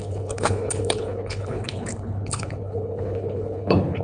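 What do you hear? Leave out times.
Close-miked chewing and mouth sounds of someone eating rice mixed with fish curry by hand, with frequent short wet clicks and smacks. A steady low hum runs underneath.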